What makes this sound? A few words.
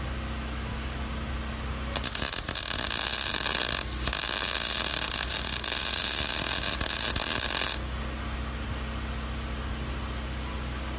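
welder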